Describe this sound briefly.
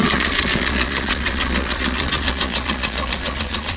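Quadruped robot dog walking: a rapid, even mechanical ticking of its leg motors and footsteps, with a low steady rumble underneath.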